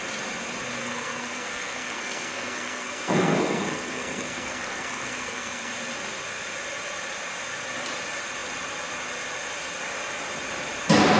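Vertical external-nozzle vacuum sealer's pump running steadily, drawing the air out of a large bag clamped at its nozzle. A short rush of air comes about three seconds in, and a louder sudden rush near the end.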